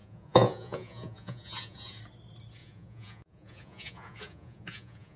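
Hand mixing and kneading flour dough in a stainless steel plate: light scrapes and metallic clinks against the steel, the sharpest clink about half a second in, then scattered softer ones.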